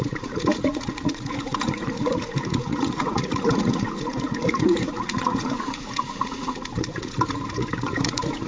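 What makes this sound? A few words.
lobster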